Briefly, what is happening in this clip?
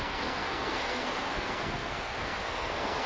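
Rushing water and a steady rumble from a ride ring sliding down inside an enclosed tube water slide, heard from the ring.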